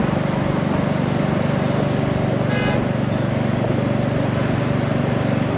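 Royal Enfield Meteor 350's single-cylinder engine running steadily under way, with a steady rush of wind and road noise. A brief vehicle horn sounds about two and a half seconds in.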